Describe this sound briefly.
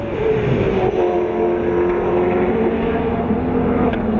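After a short silence, V8 Supercar race cars' V8 engines at racing speed on the circuit, the engine note repeatedly rising and falling as the cars accelerate, lift and pass.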